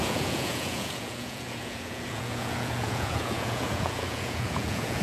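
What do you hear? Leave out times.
Rough sea waves washing against a rocky shore, swelling and easing, with wind on the microphone.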